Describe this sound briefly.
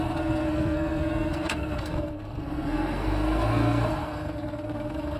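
Outboard motor on a small fishing boat running at idle with a steady hum, just restarted after stalling when put in reverse.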